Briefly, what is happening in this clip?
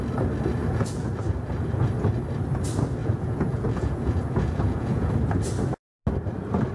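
A 12¼-inch-gauge miniature steam train running on its track, heard from a carriage.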